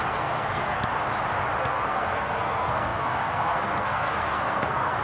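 Steady, even outdoor rushing noise with no clear single event, only a few faint ticks in it.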